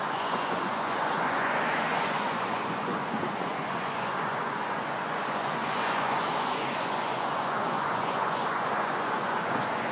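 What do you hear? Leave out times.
Steady hiss of road traffic, swelling as cars pass.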